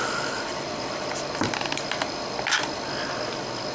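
A few faint clicks from a hot glue gun being triggered to lay a blob of glue: one sharp click about one and a half seconds in with a few small ticks after it, then another short click shortly before three seconds, over quiet room tone.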